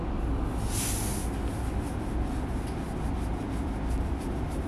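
Steady low background rumble, with a short hiss about a second in and faint ticks after it.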